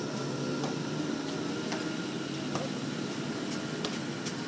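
Basketball bounced on a concrete court: a handful of short, sharp bounces, about a second apart at first and closer together later, over a steady background noise.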